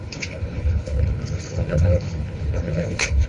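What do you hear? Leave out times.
Fresh herb stems snapped and leaves picked off by hand: a handful of faint, sharp snaps over soft leaf rustling, close to silence.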